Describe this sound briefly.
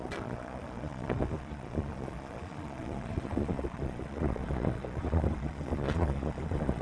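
Kubota U35-4 mini excavator's diesel engine running while the machine turns and moves on its tracks, its level rising and falling, with repeated knocks and rattles from the machine.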